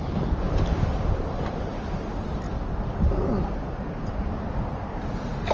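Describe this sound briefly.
Water sloshing and lapping against a small boat's hull on choppy water, with a low rumble of wind on the microphone.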